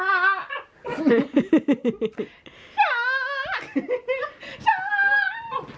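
A person laughing: a run of quick rhythmic giggles and several long, high-pitched, wavering squeals.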